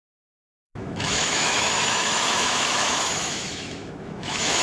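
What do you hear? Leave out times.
Small handheld electric drill running as a thin twist bit bores holes through a strip of MDF board. The drilling goes in two stretches.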